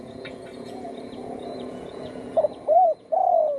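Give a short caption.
Spotted dove cooing: two of its multi-note phrases, each built around a long falling coo.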